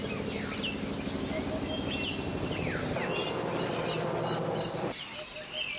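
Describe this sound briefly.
Many birds chirping and calling.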